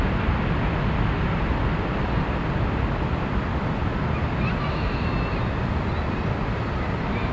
cologne, stadtgarten, park mitte west
stereofeldaufnahmen im september 07 mittags
project: klang raum garten/ sound in public spaces - in & outdoor nearfield recordings
May 2008